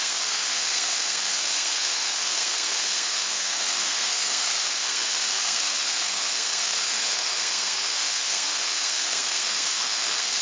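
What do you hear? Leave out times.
Atlas Copco ZR 160 VSD two-stage oil-free screw air compressor running, heard as a steady, even hiss.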